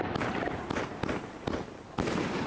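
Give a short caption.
Funke Fireball firework battery firing: a dense, continuous run of shots and crackling bursts.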